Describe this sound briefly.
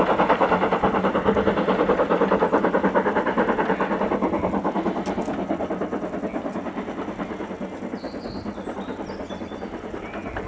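Steam locomotive 78019, a BR Standard Class 2 2-6-0, working hard up a steep bank. Rapid exhaust beats and the rumble of the train fade steadily as it pulls away up the gradient.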